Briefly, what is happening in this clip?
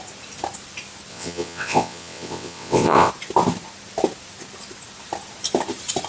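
A dog gnawing on a large bone, with irregular wet crunches and cracks of teeth on bone, spaced unevenly with short pauses.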